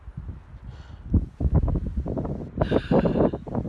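Gusty wind buffeting a phone's microphone, an irregular low rumble that swells and dips, loudest in the second half.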